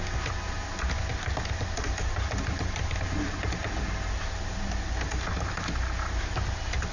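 Keyboard keys clicking in quick runs as a terminal command is typed, over a steady low hum.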